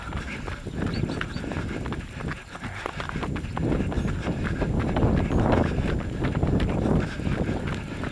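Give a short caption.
Runners' footfalls on a country lane, with wind rumbling on the camera's microphone.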